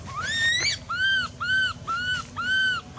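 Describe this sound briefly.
Young macaque crying.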